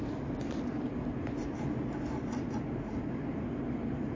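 Light rubbing, scraping and small clicks as a clear plastic ruler and a strand of braided fishing line are handled on a tabletop, over a steady low hum.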